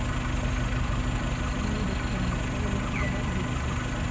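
Safari vehicle's engine idling steadily, a low even hum, with a brief high chirp about three seconds in.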